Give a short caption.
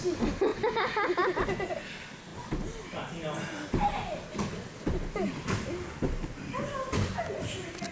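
Indistinct chatter and calls from several children and adults, overlapping, with scattered short knocks and thumps.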